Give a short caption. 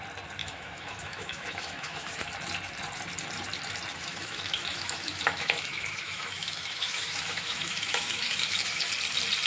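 Whole climbing perch (koi fish) frying in hot oil in a non-stick pan. The steady sizzle grows louder as more fish go into the pan, with a few sharp clicks of the spatula.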